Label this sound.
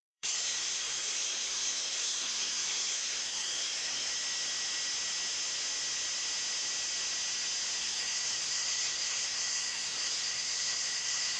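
CNC router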